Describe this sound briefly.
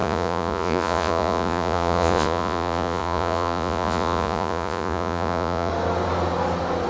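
Tigercat 1075B forwarder's diesel engine running steadily, heard inside the cab as the machine drives over rough ground.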